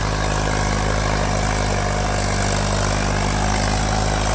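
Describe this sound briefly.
Mahindra 585 tractor's diesel engine working under load, hauling a fully loaded brick trolley up a slope. It runs steadily.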